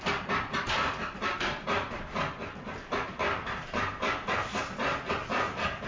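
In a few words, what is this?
dog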